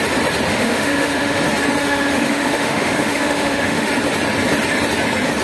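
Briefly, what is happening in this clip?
WAP-4 electric locomotive sounding its horn in three blasts as it approaches, the last the longest.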